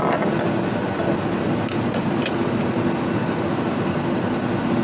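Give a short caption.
Steady factory machinery hum with scattered light metallic clinks and a few knocks as steel engine connecting rods are handled, laid on a measuring bench and fitted with a gauge.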